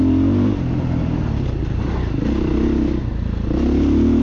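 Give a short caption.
Beta dirt bike engine riding singletrack, the engine note rising and falling in short stretches as the throttle is opened and rolled off.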